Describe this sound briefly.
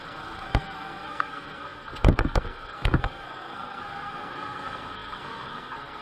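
Go-kart engine running at speed, heard from on board: a whine that rises and falls in pitch over a steady rush of noise.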